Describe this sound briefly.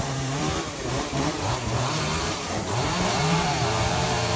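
Chainsaw running and cutting up a fallen tree, its engine revving up and down over and over.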